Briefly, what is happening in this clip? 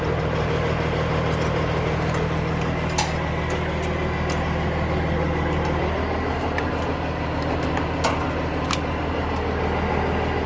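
A loud, steady diesel engine runs close by, with a few sharp metallic clicks and knocks as the trailer's air-line couplings are handled.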